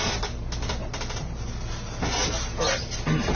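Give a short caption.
Rummaging and handling of small hard objects.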